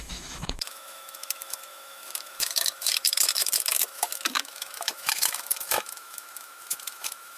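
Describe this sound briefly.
Irregular bursts of sharp clicks and scrapes from a stone slab being strapped and shifted on a wooden board, with quiet gaps between.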